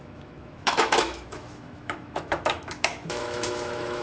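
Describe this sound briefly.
Kitchen clatter of hard knocks.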